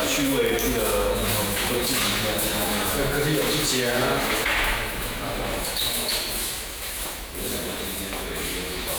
Fongshan, Kaohsiung - Artists and workers
鳳山區 (Fongshan), 高雄市 (Kaohsiung City), 中華民國, 18 May, 15:26